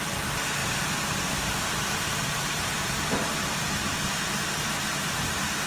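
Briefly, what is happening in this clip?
Sawmill machinery running steadily with a constant low hum and hiss, idle rather than cutting.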